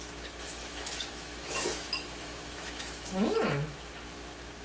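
Ramen noodles being slurped from a bowl in a few short slurps, with a light clink about two seconds in and a brief hummed "mmm" of enjoyment a little after three seconds.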